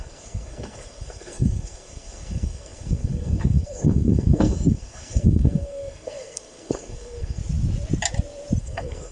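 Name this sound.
outdoor ambience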